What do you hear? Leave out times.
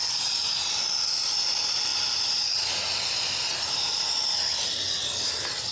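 Water spraying from a garden hose nozzle onto the soil at the base of the plants.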